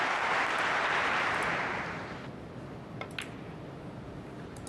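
Arena crowd applauding, the clapping fading away over about two seconds into a hushed hall. About three seconds in there are a couple of sharp clicks.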